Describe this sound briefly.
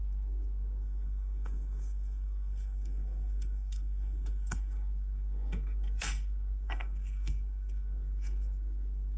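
Small clicks and taps from fingers handling a NanoVNA antenna analyzer.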